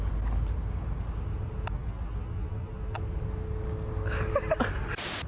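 Steady low outdoor background rumble, with a couple of faint clicks and a short hiss about five seconds in.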